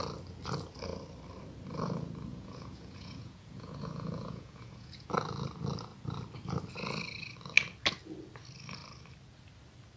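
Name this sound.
cat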